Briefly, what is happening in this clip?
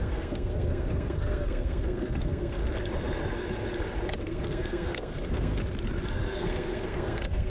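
Gravel bike ridden over a rough dirt trail: tyres running on the ground and the bike rattling and clicking over bumps, over a steady low rumble.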